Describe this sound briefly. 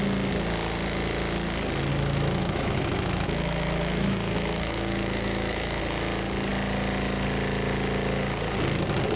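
Zeny mini portable washing machine's spin dryer started by its timer knob: a few clicks.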